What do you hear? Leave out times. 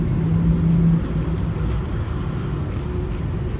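Low steady rumble of motor traffic.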